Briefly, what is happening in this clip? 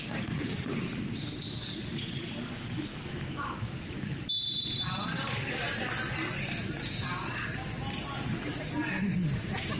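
Basketball being dribbled on a hard court amid players' and spectators' voices calling out, in a large open hall.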